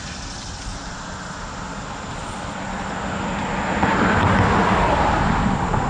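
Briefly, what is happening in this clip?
A road vehicle passing by.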